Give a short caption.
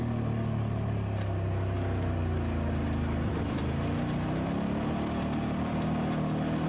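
Side-by-side UTV engine running under way, its pitch rising and falling with the throttle.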